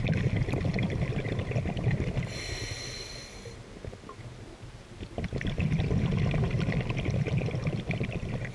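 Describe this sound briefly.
Scuba diver's regulator breathing cycle heard underwater: a long, low bubbling rumble of exhaled air.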